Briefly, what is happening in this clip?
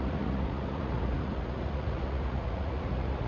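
Car driving through town traffic: steady road noise with a heavy low rumble.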